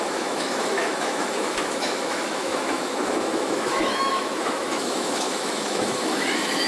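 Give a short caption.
Factory-floor machinery and industrial robots on a car-door assembly line.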